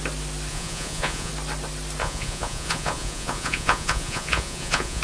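Small screwdriver turning the screw of the ACS712 current-sensor board's screw terminal block: faint, irregular ticks, about two or three a second.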